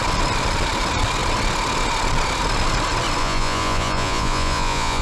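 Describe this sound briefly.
Onboard sound of an RC buggy's electric drivetrain as it drives across grass: a steady motor and gear whine that drifts up and down in pitch with speed.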